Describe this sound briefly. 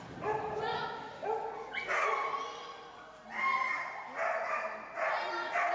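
Miniature schnauzer barking in a rapid series of high, drawn-out yips while running, mixed with a handler's shouted cues.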